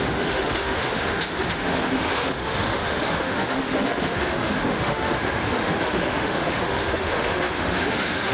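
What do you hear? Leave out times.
Freight train of covered grain hopper wagons rolling past at close range: a steady rumble and rattle of wagons and wheels.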